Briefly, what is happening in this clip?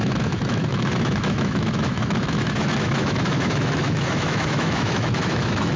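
Fireworks going off in a dense, unbroken barrage of bangs and crackles, loud and steady in level.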